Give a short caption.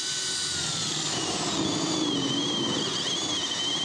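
Makita 18V cordless drill running a hole saw through drywall, cutting the hole for a wall-socket box.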